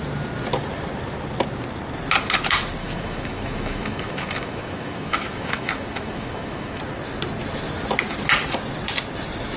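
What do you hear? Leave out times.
Irregular sharp clicks and taps of the plastic parts of a Remington cordless hair clipper being handled and fitted back together during reassembly, some coming in quick pairs or threes.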